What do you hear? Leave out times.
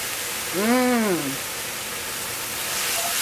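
Ramen noodles and sautéed vegetables sizzling steadily in a hot skillet.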